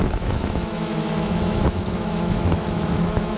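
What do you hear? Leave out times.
DJI Phantom 2 quadcopter's motors and propellers buzzing steadily in flight, their pitch shifting as it manoeuvres, with wind rushing over the microphone.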